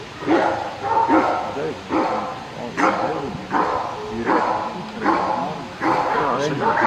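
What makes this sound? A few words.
dog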